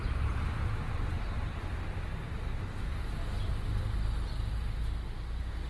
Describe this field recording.
Traffic Sound, Walking in the alley